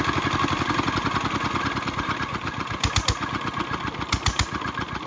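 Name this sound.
stationary engine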